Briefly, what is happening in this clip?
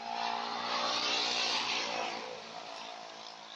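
A motor vehicle's engine running steadily.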